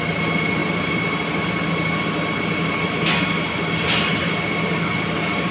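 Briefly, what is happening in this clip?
Truck-mounted concrete pump's engine and hydraulics running as the boom is raised and unfolded.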